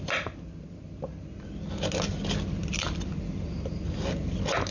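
Knife slicing a galangal rhizome into rounds: about four crisp cuts, roughly a second apart.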